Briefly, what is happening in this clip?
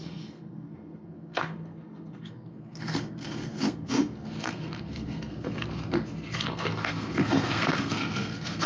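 GoPro Hero 10 retail box being opened by hand: the packaging rubs and scrapes, with scattered taps and clicks.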